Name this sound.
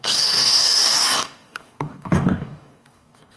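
cordless drill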